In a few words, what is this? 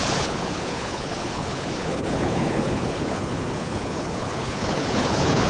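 ocean waves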